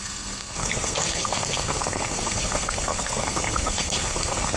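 Fish curry gravy boiling in a kadhai: a dense, irregular run of small bubbling pops that starts about a second in and stops just before the end.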